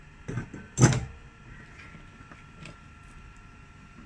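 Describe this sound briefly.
A few light knocks and clicks of tools and parts being handled on a workbench during a circuit-board repair.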